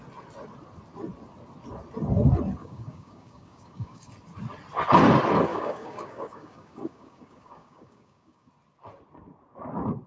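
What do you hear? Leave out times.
Soundtrack of an LED light-sculpture video: a series of deep rumbling swells and booms.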